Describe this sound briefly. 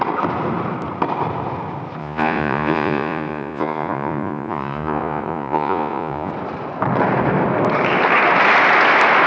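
Tennis rally.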